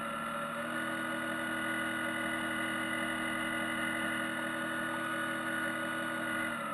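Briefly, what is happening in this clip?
Model trawler's drive motor running close up as a steady whine.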